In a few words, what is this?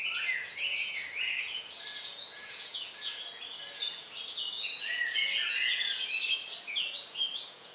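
songbirds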